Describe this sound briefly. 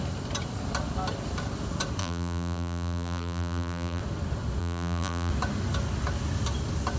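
Metal spatula and ladle scraping and clinking against a wok as meat is stir-fried, in irregular sharp clicks over a steady low rumble.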